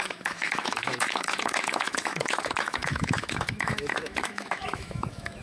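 A small group of people clapping their hands in a dense round of applause that thins to a few scattered claps and dies out near the end.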